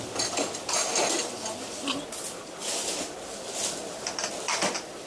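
Supermarket background noise: a faint steady hiss with scattered short clicks and knocks, the sharpest about half a second in and again near the end.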